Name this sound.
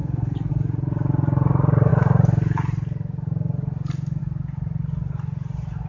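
vehicle engine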